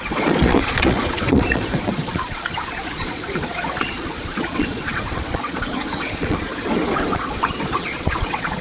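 Kayak paddling on a small stream: paddle splashes and knocks, the loudest a sharp knock a little under one and a half seconds in, then a steady patter of small splashes and water dripping and burbling.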